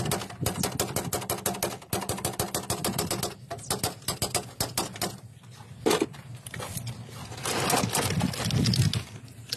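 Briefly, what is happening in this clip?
Hand-operated hydraulic crimping tool being worked to press a copper cable lug, with fast runs of metallic clicks and rattles.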